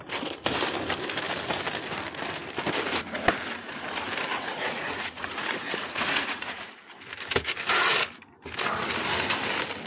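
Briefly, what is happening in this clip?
Rain starting to fall, the drops crackling loudly on the camera's microphone.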